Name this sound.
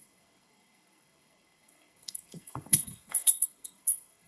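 dog collar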